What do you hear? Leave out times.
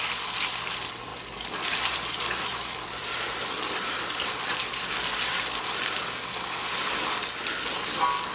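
Ramen noodles sizzling in a hot wok as they are stir-fried with chopsticks: a steady frying hiss with a few light clicks of the chopsticks against the pan.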